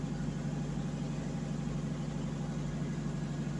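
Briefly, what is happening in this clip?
Steady low mechanical hum with an even background noise, unchanging throughout; the generator's own engine is still stopped, waiting to crank.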